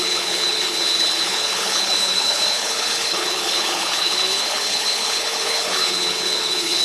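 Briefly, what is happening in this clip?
Bissell PowerForce Helix upright vacuum cleaner running on thick carpet: a steady loud motor and suction whine with a thin high whistle.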